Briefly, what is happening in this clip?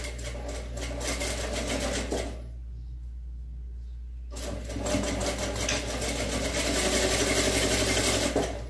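Sewing machine stitching a seam through cotton fabric strips in two runs.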